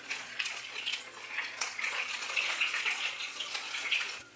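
Potato pancakes (draniki) sizzling and crackling in hot oil in a frying pan. The hiss stops suddenly about four seconds in.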